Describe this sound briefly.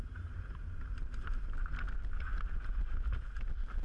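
Mountain bike riding downhill on a gravel trail.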